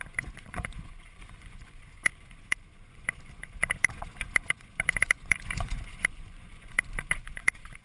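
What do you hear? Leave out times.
Mountain bike descending a rough dirt forest trail: tyres rumbling over the ground, with frequent sharp rattles and clicks from the bike as it bounces over bumps, and wind buffeting the microphone.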